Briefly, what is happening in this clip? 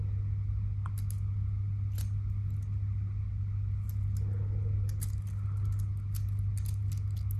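Two-tone stainless steel watch bracelet links and folding clasp clinking and clicking as the watch is handled and fastened on the wrist.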